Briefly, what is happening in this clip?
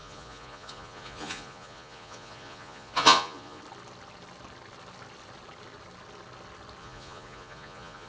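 Frog curry simmering in a pan, a steady bubbling sizzle.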